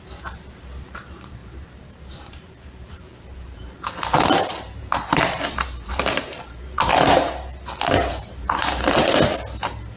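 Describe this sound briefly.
Chunky chili sambal shaken and scraped out of a small plastic tub onto crispy fried chicken.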